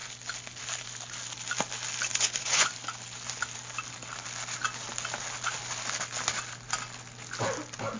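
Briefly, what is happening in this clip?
Packaging being unwrapped by hand, crinkling and rustling in irregular crackly handfuls throughout.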